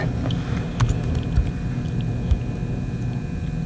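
A few faint, sparse computer keyboard keystrokes and clicks, the clearest about a second in.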